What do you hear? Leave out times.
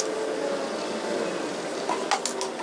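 Mashing in: crushed grain is added from a plastic bucket and stirred into hot water in a stainless steel mash tun with a metal paddle. Rustling and scraping, with a few sharp knocks.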